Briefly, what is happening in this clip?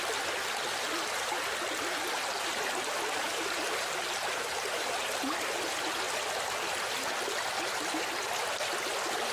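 Running water of a stream, steady and even throughout, with small irregular splashing flickers.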